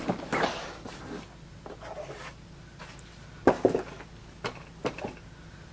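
Trays of sunglasses being handled and shuffled: a series of separate knocks and clatters, the loudest a quick pair of bumps about three and a half seconds in.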